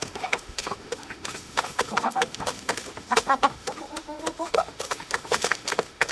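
Domestic hens clucking while they peck at scattered grain, with many quick, sharp pecking taps; the loudest call comes right at the start.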